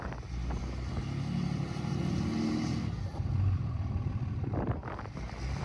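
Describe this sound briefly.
Ram pickup's Cummins turbo-diesel inline-six revving under load as the truck works to climb out of soft sand onto recovery boards under a rear tire.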